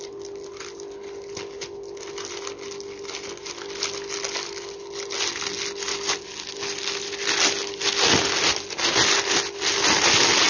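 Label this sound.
plastic bag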